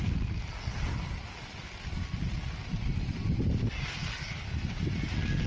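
Gusty wind buffeting a phone's microphone in uneven surges, over a steady hiss of heavy rain.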